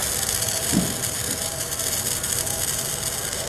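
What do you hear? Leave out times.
Handheld red sparkler (coloured fire stick) burning with a steady hiss.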